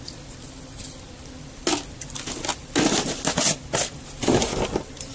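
Crinkling rustles of a plastic packet being handled and folded, a burst of irregular crackles starting about one and a half seconds in and lasting about three seconds.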